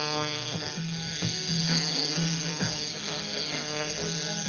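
Sunskin coil tattoo machine running, a steady electric buzz from its armature bar striking the contact screw many times a second.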